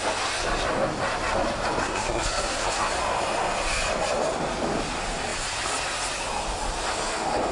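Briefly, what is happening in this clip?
High-pressure spray wand at a self-serve car wash blasting water onto a motorcycle. It makes a loud, continuous hiss and spatter that swells and eases as the spray moves over different parts of the bike.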